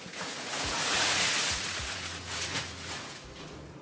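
A plastic courier bag rustling and crinkling as a feeding pillow is pulled out of it, loudest about a second in and dying down towards the end.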